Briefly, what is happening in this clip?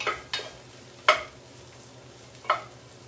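A cooking utensil stirring and scraping the bottom of a pot of mushrooms cooking with flour, over a faint sizzle: the browned bits being scraped up while the flour cooks.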